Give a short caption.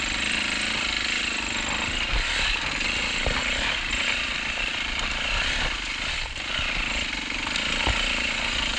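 Yamaha dirt bike engine running as the bike is ridden along a rough trail, with knocks and rattles over the ground.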